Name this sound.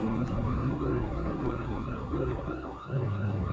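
siren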